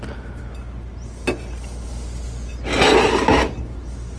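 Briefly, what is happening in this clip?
Kitchen utensils and dishware knocking and scraping: a sharp clink, a lighter tap.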